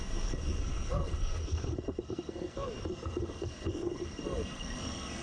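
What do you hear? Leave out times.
Steady high-pitched whine of a jet airliner on the airport apron, with wind noise on the microphone.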